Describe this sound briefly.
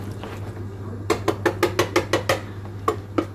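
Wire whisk working thick, wet yeast dough in a plastic bowl.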